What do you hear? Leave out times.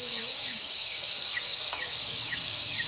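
Insects shrilling in one steady high-pitched tone.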